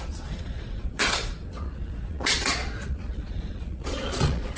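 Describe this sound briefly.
Metal kitchen tongs clinking and scraping against a stainless steel colander and pan as linguine is pulled from the strainer into the pan. About five sharp clinks at irregular intervals.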